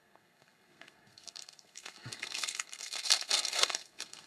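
Foil wrapper of a trading-card pack crinkling and tearing as it is ripped open by hand. The crackling starts about one and a half seconds in and stops just before the end.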